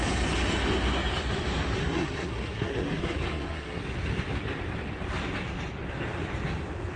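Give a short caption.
Freight train of tank cars rolling past, their wheels rumbling on the rails.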